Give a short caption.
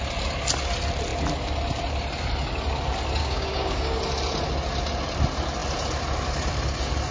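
Diesel semi-truck engines running at low speed by the crossing, a steady low rumble.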